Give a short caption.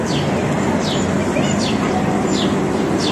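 A bird chirping over and over.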